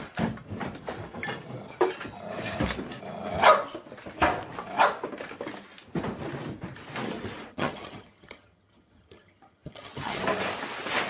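A dog barking repeatedly in short, sharp barks, with a brief pause about eight and a half seconds in and a longer run of barking near the end.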